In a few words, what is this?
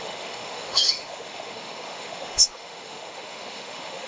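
seedeater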